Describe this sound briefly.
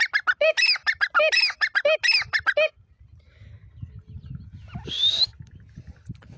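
Grey francolins (titar) calling.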